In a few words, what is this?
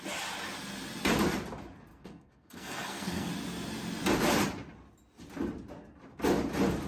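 cordless drill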